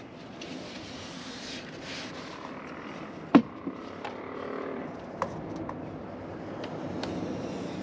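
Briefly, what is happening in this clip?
Aerosol can of silicone spray hissing onto a caravan window's trim channel: one longer spray.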